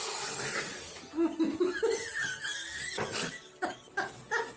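A woman and a man laughing together: a breathy burst of laughter at the start, then short choppy 'ha' pulses in quick runs.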